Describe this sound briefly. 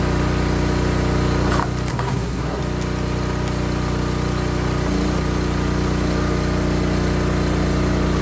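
Gas engine of a 28-ton hydraulic log splitter running steadily, bogging down briefly several times as the ram is loaded pushing through firewood rounds. A few sharp cracks of wood splitting come through over it.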